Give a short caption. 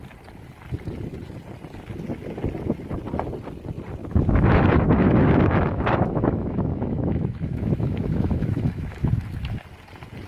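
Wind rushing over the microphone while cycling on a dirt track.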